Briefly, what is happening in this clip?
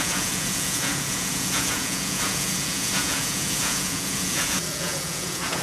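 Steam hissing steadily from the Pt47 steam locomotive.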